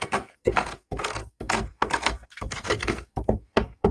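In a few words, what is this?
hand tool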